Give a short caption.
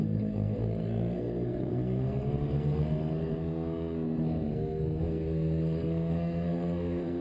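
Single-cylinder pit bike engine at racing speed, heard from a camera mounted on the bike: the engine note climbs through the gears, breaks at each shift, and drops off into corners, over and over as it laps.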